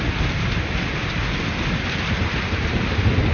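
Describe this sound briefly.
Steady rain falling, with low rolls of thunder rumbling through it again and again.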